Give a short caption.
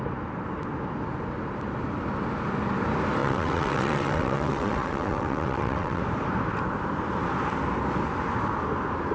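Road traffic: a steady hum of passing vehicles.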